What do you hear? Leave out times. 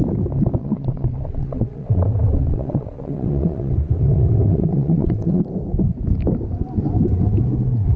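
Muffled underwater sound of river water knocking and sloshing against a submerged camera: a heavy low rumble scattered with many small clicks.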